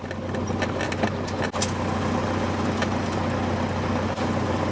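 Cessna 172's engine idling steadily, heard from inside the cabin. The cabin door is pulled shut and latched with a sharp clunk at the start, followed by a few small clicks.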